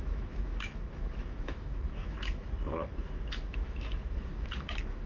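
Close-miked chewing and biting of crispy fried pork belly, with irregular sharp crunches throughout and a short hum about two and a half seconds in.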